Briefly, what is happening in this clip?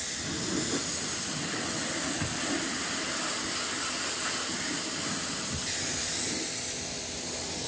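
Pressure washer spraying water against a pickup truck's body panels.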